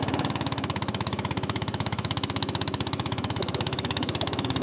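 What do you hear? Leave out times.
Small wooden boat's engine running steadily under way, a fast, even chugging pulse.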